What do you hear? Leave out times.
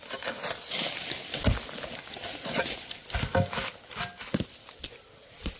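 A hoe chopping into soil.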